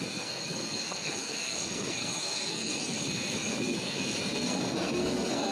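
Motor cruiser's engine running at low speed as the boat comes in, getting louder near the end as it draws close.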